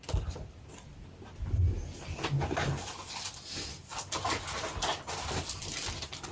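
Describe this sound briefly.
Handling noises on a workbench.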